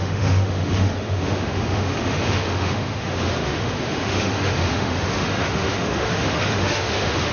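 Freight train cars (autoracks, then covered hoppers) rolling past at speed: a steady rumble, with steel wheels clicking over rail joints.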